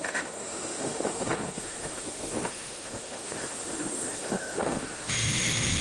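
Handheld power drill with a sanding attachment starting up about four and a half seconds in and running at speed against rusty steel, loud and steady, after a faint hiss.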